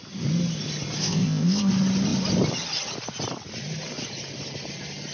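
SUV engine running as it drives up a dirt track: a steady low hum that rises a little in pitch and grows louder about one and a half seconds in, then eases off near the middle and carries on lower.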